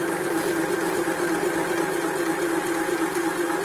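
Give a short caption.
A sharp click.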